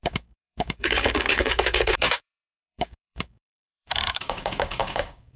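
Quick runs of light clicks and taps, like fast typing, in two bursts with single clicks between them.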